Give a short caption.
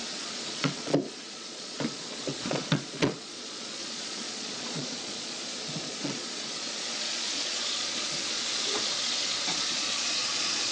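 Water running from a kitchen faucet into a sink.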